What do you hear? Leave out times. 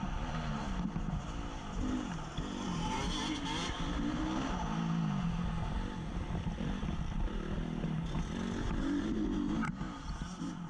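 2014 Honda CRF 250's four-stroke single-cylinder engine under race riding, the revs climbing and falling off again and again as the rider opens and shuts the throttle through the track.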